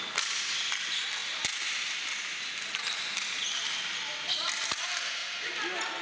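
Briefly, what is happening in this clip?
Live ball hockey play in an arena: sticks clacking against the plastic ball and each other, the ball smacking the boards, and players shouting to one another.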